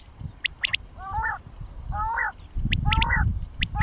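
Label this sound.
quail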